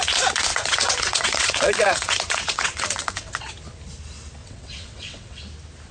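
A rapid, irregular run of sharp clicks and crackles that stops abruptly about three and a half seconds in, over a low steady hum.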